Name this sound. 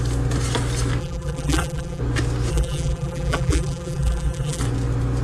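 faucet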